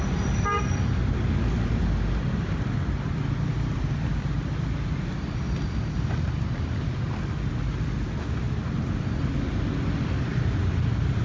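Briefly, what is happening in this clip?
Outdoor rail-yard ambience: a steady low rumble of distant engines and traffic.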